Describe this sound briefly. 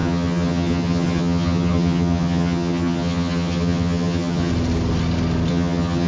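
Cub Cadet Ultima ZTX zero-turn mower's engine running at a steady speed as it drives along a trail, an even, unbroken drone.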